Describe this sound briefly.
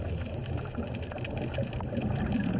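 Underwater sound heard through a diving camera's waterproof housing.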